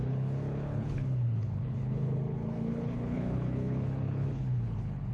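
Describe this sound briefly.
1968 Plymouth GTX's 440 V8 accelerating through the gears of its four-speed manual, heard from inside the cabin. The engine note climbs and falls back with each of three upshifts.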